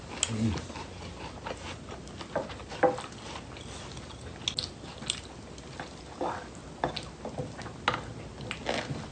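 People chewing and biting food by hand-fed mouthfuls: faint, scattered wet smacks and crunches at irregular intervals.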